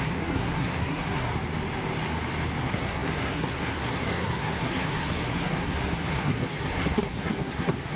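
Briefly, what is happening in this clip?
Tour boat's engine running with a steady low hum, under a constant rush of water along the hull and wind buffeting the microphone.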